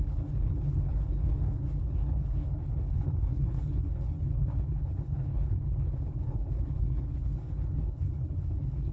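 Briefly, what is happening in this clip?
Steady low rumble of a car driving along a paved road, heard from inside the car: engine and tyre noise.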